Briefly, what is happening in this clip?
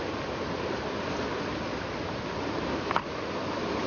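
Steady rushing noise of wind and water, with a few sharp light clicks scattered through it.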